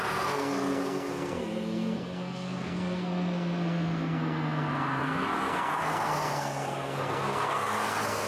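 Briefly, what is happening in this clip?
A string of cars being driven hard through a corner, passing close one after another. Their engines rev up and down in pitch as they accelerate and change gear, with the sound swelling as each car goes by.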